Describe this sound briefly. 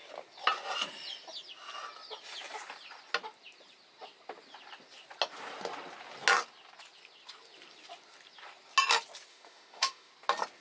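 Scattered clinks and scrapes of a serving spoon on stainless steel plates as rice, lentil soup and fiddlehead greens are dished out, with chickens clucking now and then.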